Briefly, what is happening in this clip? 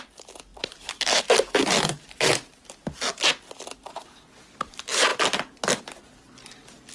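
Duct tape pulled off the roll in several short, loud rips as it is wound around a person's wrist.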